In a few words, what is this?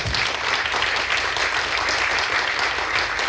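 audience applause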